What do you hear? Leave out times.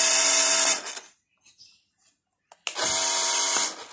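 A toy RC car's small electric motor and plastic gears whirring in short bursts, switched on and off from the remote, with the car upside down so the wheels spin in the air. There are five bursts.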